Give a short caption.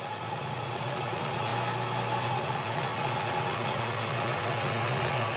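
Metal lathe running with a twist drill in the tailstock chuck boring into a spinning wooden handle: a steady motor hum under the rasp of the bit cutting wood, in three long spells broken by pauses.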